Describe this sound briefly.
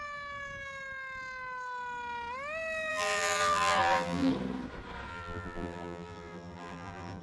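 Federal Q mechanical siren on a 1997 Seagrave aerial ladder fire truck, winding up and coasting down over and over as the truck approaches.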